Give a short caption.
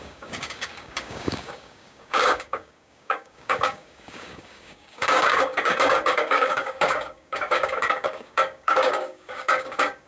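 Irregular clicks and knocks from hard objects being handled.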